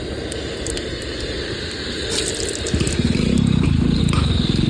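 Frying hiss from garlic dropped into hot oil. About three seconds in, an engine starts running with a rapid, even beat and becomes the loudest sound.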